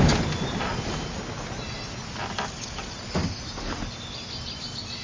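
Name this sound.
woodland ambience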